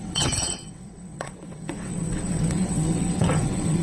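Kitchenware clinking on a counter: one sharp, ringing clink about half a second in, then a few light taps and a single knock near the end. A steady low hum sits under it all.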